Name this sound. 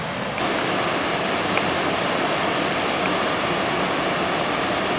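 floodwater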